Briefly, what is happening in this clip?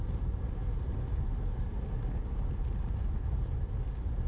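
Steady wind rushing over the microphone while riding along a road.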